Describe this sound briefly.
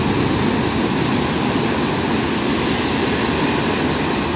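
Sea waves breaking and washing up a sandy beach.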